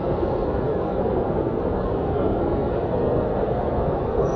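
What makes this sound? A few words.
jet airliner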